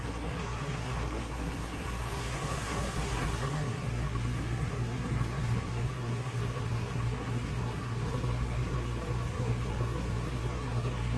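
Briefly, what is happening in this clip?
Steady mechanical hum and hiss of bakery equipment running, with a faint steady high whine.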